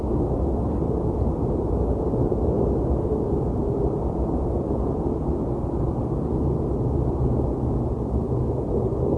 Soundscapes > Other
AMBAir-Samsung Galaxy Smartphone, MCU Quiet, Nighttime Nicholas Judy TDC
A quiet nighttime air ambience.
air, ambience, nighttime, Phone-recording, quiet